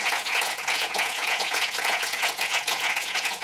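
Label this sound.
applause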